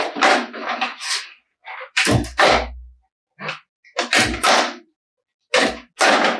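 Gasketed metal plates of a plate heat exchanger knocking and clacking against one another as they are slid one at a time along the frame's carrying bar: a dozen or so separate knocks at irregular spacing, some with a dull thud beneath.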